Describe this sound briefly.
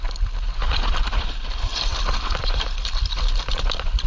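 Electric mountain bike rattling down a rocky dirt trail: tyres crunching over stones and the frame and chain clattering in quick, uneven knocks, over a heavy rumble of wind on the camera microphone.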